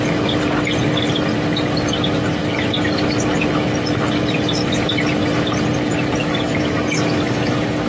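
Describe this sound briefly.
Stylus tapping and scratching on a graphics tablet during handwriting.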